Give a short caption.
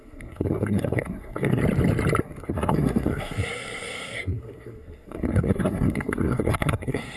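Scuba diver breathing underwater through a regulator.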